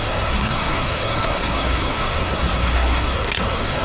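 Computer mouse clicking a few times, each click a quick press and release, the loudest about three and a half seconds in, over a steady hiss.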